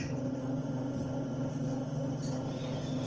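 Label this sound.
mining machine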